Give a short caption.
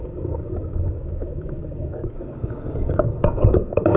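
Muffled underwater sound of a scuba diver's regulator exhaust.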